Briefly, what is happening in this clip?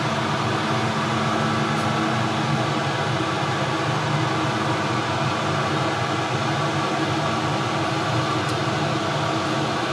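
A steady machine hum with several fixed tones.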